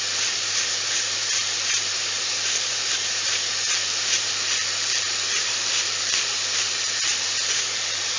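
Chopped onions sizzling in oil in a stainless steel frying pan: a steady hiss with many small crackles, the onions starting to fry with their spices.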